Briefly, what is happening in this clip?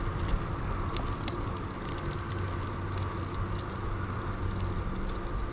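Riding noise from an early-1990s Bianchi Alante mountain bike, with low wind rumble on the chest-mounted camera's microphone. Motor vehicles pass.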